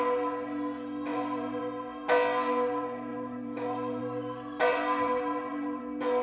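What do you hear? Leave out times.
The Kajetansglocke, a 2,384 kg bronze church bell tuned to B (h°) and cast in 1967 by Karl Czudnochowsky, swinging alone in its new oak bell frame.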